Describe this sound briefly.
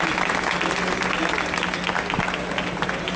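Audience applauding, fairly faint.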